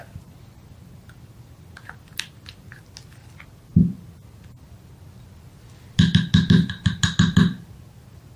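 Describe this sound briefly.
Small plastic spoon stirring a thick paste in a small glass bowl: soft, irregular scrapes and clicks against the glass.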